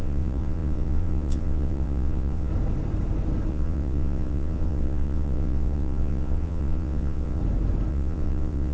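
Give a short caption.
Car engine idling steadily, a low rumble heard from inside the parked car's cabin.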